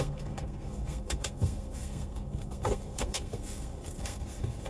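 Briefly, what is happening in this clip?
Irregular plastic clicks and knocks of a Jeep Wrangler's dash trim bezel being pressed and snapped back into place by hand, over a steady low hum.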